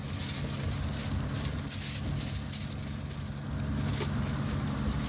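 Steady drone of a moving bus's engine and road noise heard from inside the cabin, with the rustle of paper and a cardboard box being handled.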